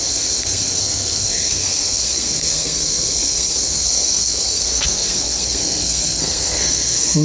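Steady, high-pitched insect chorus, like crickets, that holds unbroken throughout, with one sharp click a little past halfway.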